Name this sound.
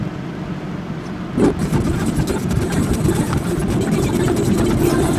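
machine hum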